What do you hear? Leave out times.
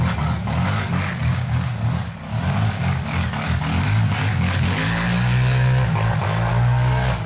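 Quad (ATV) engine revving and running hard as the quad spins circles on the frozen yard. The pitch rises and falls.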